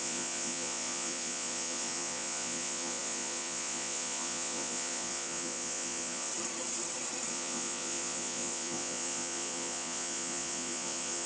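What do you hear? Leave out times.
Shower running: a steady hiss of spraying water.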